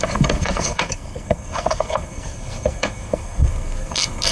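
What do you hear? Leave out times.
Ratchet wrench with an extension and 10 mm socket clicking as it loosens the battery hold-down clamp bolts.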